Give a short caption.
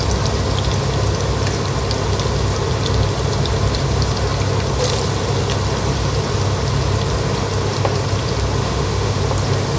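Chopped garlic, ginger and shallots frying in oil and butter in a pot: a steady sizzle over a low hum.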